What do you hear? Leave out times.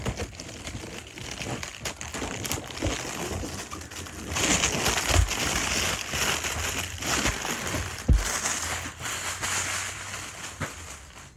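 Plastic packaging crinkling and rustling as it is handled and unwrapped, with scattered clicks and a few knocks.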